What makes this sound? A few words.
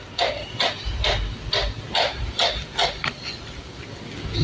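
ticking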